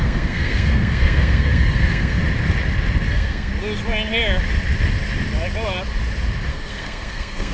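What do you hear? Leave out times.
Wind buffeting the microphone over water rushing under a kiteboard while riding.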